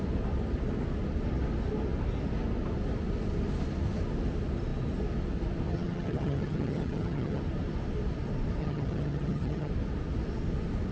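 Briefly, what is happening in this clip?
Steady rumble of an Elizabeth line Class 345 train heard from inside the carriage while it runs between stations, with a faint steady hum over it.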